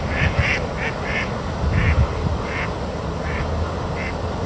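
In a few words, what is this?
duck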